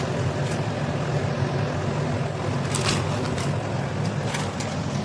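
Steady low rumble of a lit gas burner under a pot of boiling water, with a few brief plastic-bag crinkles as dry noodles are tipped out of the bag into the pan, the clearest about three seconds in.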